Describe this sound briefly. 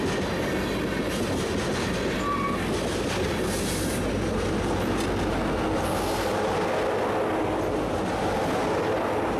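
Freight train of covered hopper cars rolling past close by: a steady rumble and clatter of steel wheels on the rails.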